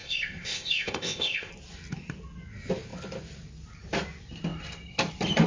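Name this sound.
birds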